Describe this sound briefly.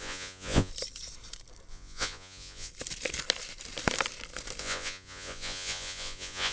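Hands crushing and crumbling reformed blocks of baking soda, cornstarch and gym chalk. The result is a continuous dry crunching and crumbling dense with small crackles, broken by a few short pauses.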